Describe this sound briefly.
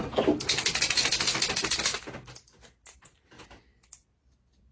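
Paint marker being shaken.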